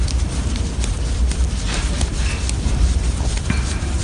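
Small screwdriver turning the tiny screw out of a toy RC airplane's plastic propeller hub: faint, scattered scratchy clicks and rubbing.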